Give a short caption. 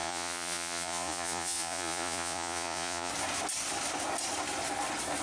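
Russell steam traction engine running: a steady hiss of steam and the rhythmic working of the engine.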